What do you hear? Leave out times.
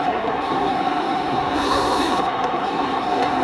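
Metal lathe running with a steel Tesla Model S half-shaft spinning in its chuck, a steady whine of several tones.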